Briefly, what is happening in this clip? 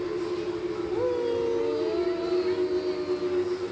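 Spinning balloon ride in motion, heard from a gondola: wind rumbling over the phone microphone under a steady drone, with wavering tones that glide up and down over it.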